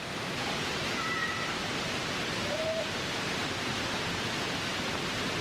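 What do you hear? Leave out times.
Water rushing steadily down a series of low cascading waterfalls over limestone shelves.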